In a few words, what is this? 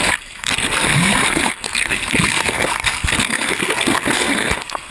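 water splashing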